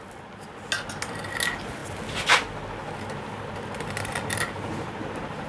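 Cloth rubbing and wiping inside the seal seat of a shallow-well jet pump's casing, cleaning out dirt before a new mechanical seal is fitted. A few short scrapes and clicks cut through the rubbing, the sharpest about two and a half seconds in.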